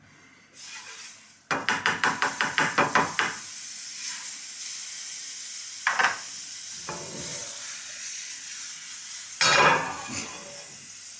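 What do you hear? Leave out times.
Butter sizzling in a hot frying pan.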